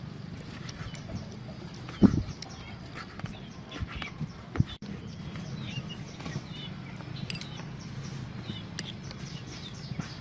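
A cleaver chopping through lobster meat onto a cutting board: a few sharp knocks, the loudest about two seconds in. Birds chirp in the background.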